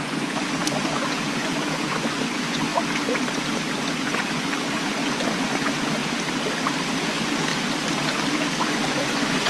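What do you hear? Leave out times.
Steady rush of rain and running water in a forest stream, with scattered small raindrop ticks.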